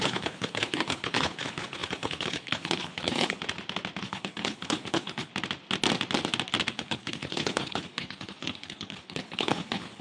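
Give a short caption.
Fireworks display.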